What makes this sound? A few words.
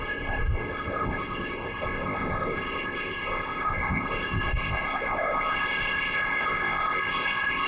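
drone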